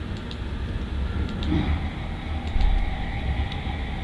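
Steady low hum and hiss of room and computer background noise, with a few faint computer mouse clicks and a dull bump about two and a half seconds in.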